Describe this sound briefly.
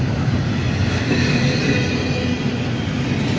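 Double-stack intermodal container train rolling past at close range: a steady rumble and clatter of steel wheels on rail, with high-pitched wheel squeal that comes and goes.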